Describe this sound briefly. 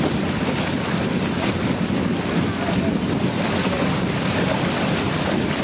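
Motor launch under way, its engine running with a steady low hum, with wind buffeting the microphone and water rushing past the hull.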